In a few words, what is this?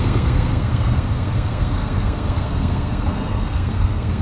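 freight train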